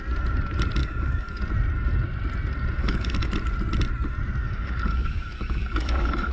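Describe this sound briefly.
A bike riding over a rutted dirt track.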